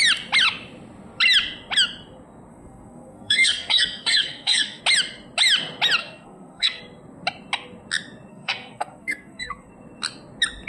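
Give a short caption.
Rose-ringed parakeet (Indian ringneck) squawking.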